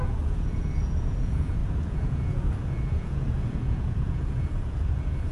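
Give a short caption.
Steady rumble of street traffic from motorcycles, motorcycle tricycles and cars passing close by.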